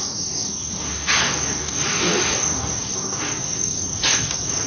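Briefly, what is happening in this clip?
Insects, crickets by the sound, chirring in a steady high-pitched trill, with a few faint clicks from a rubber band being wound and knotted onto a wooden twig.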